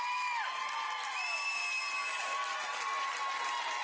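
Audience cheering and applauding as a dance ends, with clapping throughout and several long, drawn-out 'woo' whoops held over it.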